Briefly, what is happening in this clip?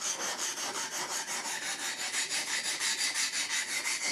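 Steel knife blade stroked back and forth on a sharpening stone.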